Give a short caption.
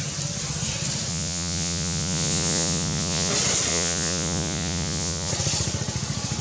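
An engine running steadily, with a low, fast, even pulse.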